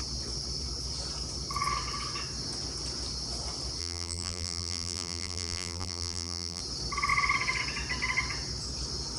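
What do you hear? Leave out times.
Steady high-pitched insect chorus, with a frog calling over it.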